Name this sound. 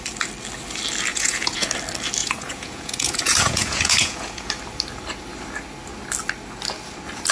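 chewing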